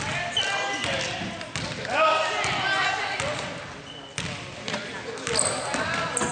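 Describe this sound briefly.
Basketball being dribbled on a hardwood gym floor amid indistinct shouting from players and spectators in a large gym.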